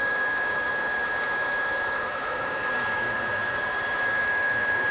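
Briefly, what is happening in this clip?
Handheld plastic welding gun running steadily, its blower pushing hot air onto the plastic hull to preheat it before welding, with a steady high whine over a rushing hiss.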